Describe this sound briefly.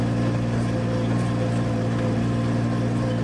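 Engine of a slow-moving vehicle running steadily over rough grass: a constant low drone with a faint steady whine above it.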